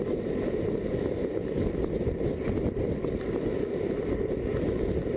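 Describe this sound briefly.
Steady, loud wind rumble on an action camera's microphone during a fast bicycle descent at about 40 km/h.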